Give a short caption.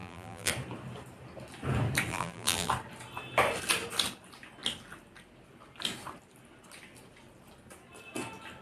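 A person eating chow mein noodles up close: wet slurping and chewing mouth sounds, with scattered sharp clicks of a fork against the foil-lined plate.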